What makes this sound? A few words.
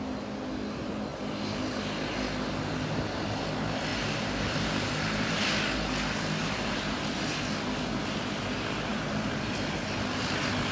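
turboprop aircraft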